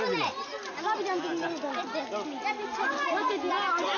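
A group of children talking and calling out over each other, a lively chatter of young voices.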